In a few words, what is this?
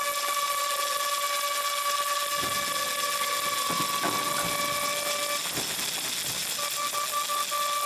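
machine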